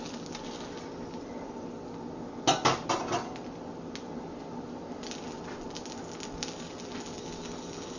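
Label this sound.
frying pan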